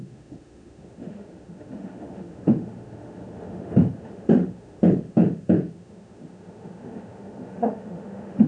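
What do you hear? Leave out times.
Irregular thuds and slaps of bodies, hands and feet hitting padded gym mats during aikido throws, pins and breakfalls, about a dozen in all.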